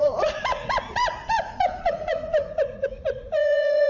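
A woman laughing hard in a quick run of high-pitched laughs, about four a second, that ends in one long, high, held squeal near the end.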